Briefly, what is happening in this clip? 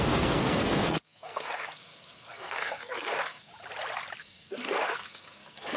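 Sea sounds.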